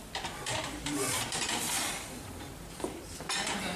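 Loaded barbell and its Eleiko plates clinking and knocking irregularly as a lifter unracks it and walks it out of the squat rack.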